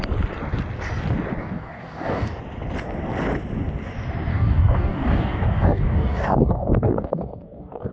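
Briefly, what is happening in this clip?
Ocean water rushing and splashing around a board-mounted GoPro as a bodyboard rides breaking waves, with wind buffeting the microphone.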